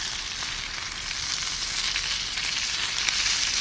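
Fish cutlets sizzling as they fry over a campfire: a steady frying hiss with a few faint ticks.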